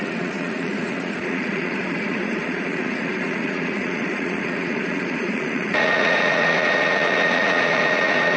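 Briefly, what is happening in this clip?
Model railroad coal train running along the layout track: a steady rolling, mechanical running sound.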